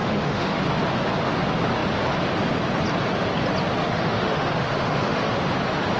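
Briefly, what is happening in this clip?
Steady rushing of whitewater as the Orange River churns through its rocky gorge at Augrabies Falls.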